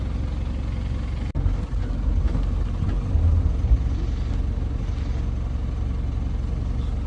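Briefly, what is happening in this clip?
Safari canter's engine running with a steady low rumble.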